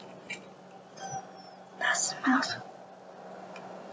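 Two short hisses from a pump-spray bottle of fragrance mist being sprayed, one right after the other about two seconds in.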